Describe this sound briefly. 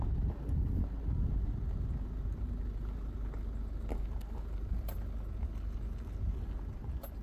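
A vehicle creeping along a gravel road, heard from inside: a steady low rumble of engine and tyres on gravel.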